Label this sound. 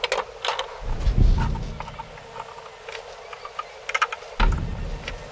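angle grinder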